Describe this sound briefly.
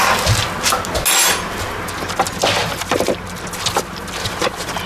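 Spatula and fork cutting and scraping in a glass baking dish while a portion of lasagne is lifted onto a plate, giving scattered clicks and knocks of utensils on glass and crockery.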